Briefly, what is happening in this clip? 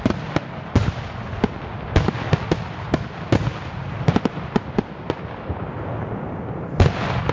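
Aerial firework shells launched and bursting in quick succession: many sharp bangs over a dense crackle.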